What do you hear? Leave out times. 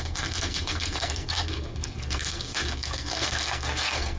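Plastic trading-card pack wrapper crinkling and tearing as it is handled and ripped open.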